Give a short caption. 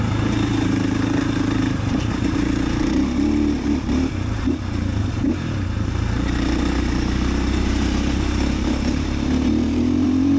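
KTM EXC-F 500's single-cylinder four-stroke engine running hard under way, its revs rising and falling again and again.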